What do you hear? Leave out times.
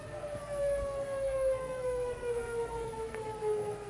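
Civil-defense warning siren wailing.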